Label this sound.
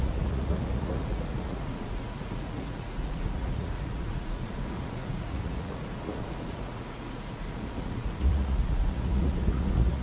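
thunderstorm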